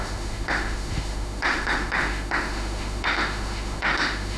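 Chalk writing on a chalkboard: an irregular string of short taps and scrapes as letters are written, over a low steady hum.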